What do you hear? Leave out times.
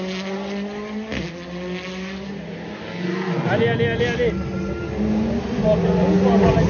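Rally car engine revving hard through a hairpin, its pitch rising and falling with throttle and gear changes.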